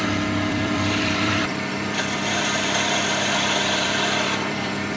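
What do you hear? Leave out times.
A small wood lathe runs with a steady hum while a skew chisel shaves a spinning walnut pencil blank in repeated scraping passes.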